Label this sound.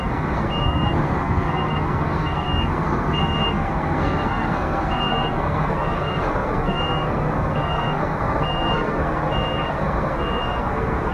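reversing alarm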